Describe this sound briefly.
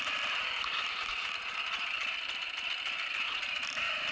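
Ural 750 sidecar motorcycle's air-cooled flat-twin engine running under way. Its pitch rises and falls a few times as it speeds up and slows.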